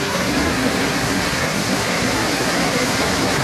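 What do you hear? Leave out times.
The Bad Gastein waterfall, a steep mountain cascade, rushing steadily at full flow: a loud, even wash of white water with no break.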